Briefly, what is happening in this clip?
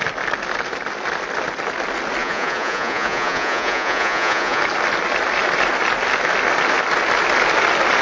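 Large audience applauding.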